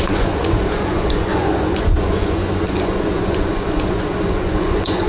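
Fingers squishing and mixing soft rice pulao on a steel plate, with scattered small clicks and one dull thump a little over one and a half seconds in.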